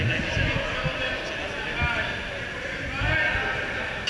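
Indistinct talk from people nearby, with a few dull low thumps.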